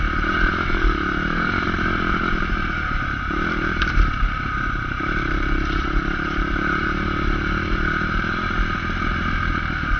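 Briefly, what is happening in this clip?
Honda CRF250X's single-cylinder four-stroke engine running on a dirt bike riding rough single-track, its pitch rising and falling with the throttle, heard from a handlebar-mounted camera. Chassis clatter runs through it, with a couple of sharp knocks.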